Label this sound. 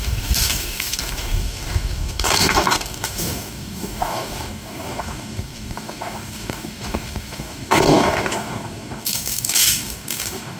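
knocking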